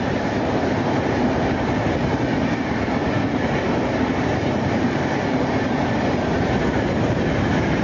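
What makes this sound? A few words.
train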